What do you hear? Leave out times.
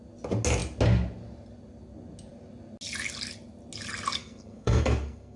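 Water splashing and pouring over mustard seeds in steel vessels, broken by several sharp clunks of the steel mixer-grinder jar and its lid being handled.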